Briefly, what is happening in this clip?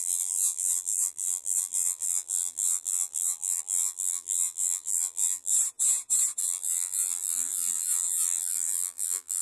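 Insect call.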